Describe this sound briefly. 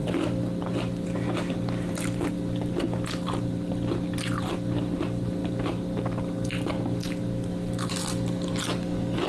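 Close-up mouth sounds of a person biting and chewing crisp lettuce leaves and a toasted sandwich: irregular crunches throughout, over a steady low hum.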